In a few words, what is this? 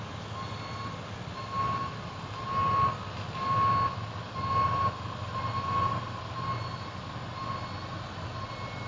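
crossing bell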